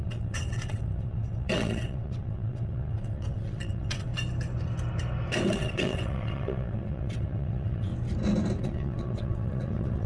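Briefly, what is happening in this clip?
Metal wire shopping carts clanking and rattling as they are pushed and nested into a row.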